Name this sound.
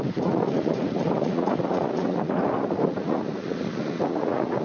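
wind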